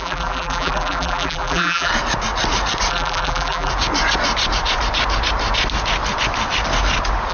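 Small folding pocket saw cutting through the base of a live green sapling in quick, steady back-and-forth strokes. The stem is bent away from the cut to open the kerf and keep the blade from binding.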